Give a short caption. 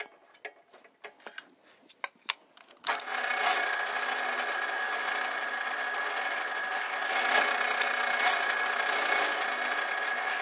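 Light clicks and rattles of the countersink bit being fitted in the drill chuck.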